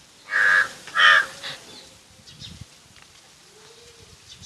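Two short, harsh animal calls about half a second apart, around half a second in.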